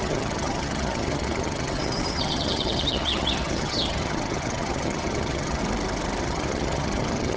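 The small motor of a homemade model tractor runs steadily, turning a rubber belt that drives a miniature water pump. A quick series of high chirps comes through about two seconds in.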